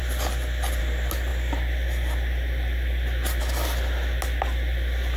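Steady low hum of the garage's room tone, with a few faint clicks and knocks, about three, scattered through it.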